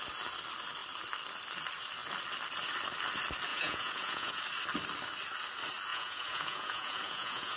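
Curry leaves and green chillies sizzling steadily in hot oil with mustard seeds and cumin in a small saucepan: a tadka (baghar) being tempered. One sharp click about three and a half seconds in.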